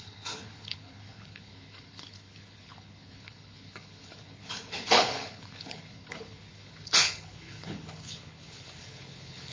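Eating by hand: quiet chewing and mouth clicks, with two short, louder noises about four and a half and six and a half seconds in, over a steady low hum of a pedestal fan.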